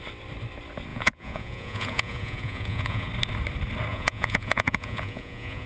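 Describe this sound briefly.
D-class inshore lifeboat running at speed through a swell: its outboard engine running steadily under a rush of wind and water.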